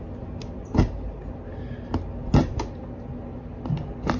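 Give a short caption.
Fingers handling and picking at a cardboard product box.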